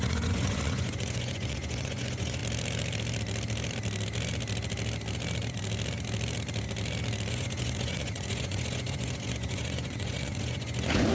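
Supercharged drag-car engine idling with a loud, steady rumble, then revving sharply in a fast rising sweep as the car launches off the line near the end.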